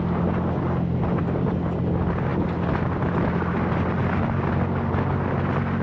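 Vehicle engine running at a steady speed while driving on a sandy dirt road. Wind hits the microphone, and tyre and gravel noise crackle throughout.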